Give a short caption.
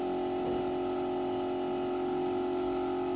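A steady hum made of several held tones that do not change.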